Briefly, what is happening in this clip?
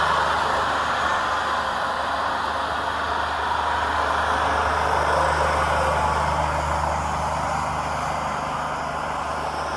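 Wood-Mizer LT40 band sawmill running: its engine runs steadily under load while the band blade cuts lengthwise through a walnut log.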